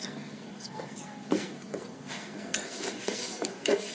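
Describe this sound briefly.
Metal spoon stirring a ground spice mix in a stainless steel bowl, with irregular clinks and scrapes of spoon against steel.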